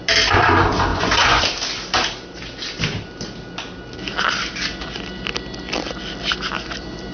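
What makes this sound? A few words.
plastic bag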